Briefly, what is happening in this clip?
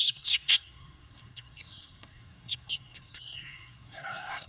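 High-pitched animal squeaks and chirps: two quick runs of four sharp squeaks.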